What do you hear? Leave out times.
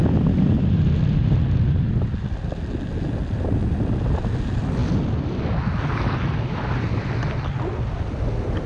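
Airflow of a paraglider in flight buffeting the camera's microphone: a steady, loud low rumble of wind noise.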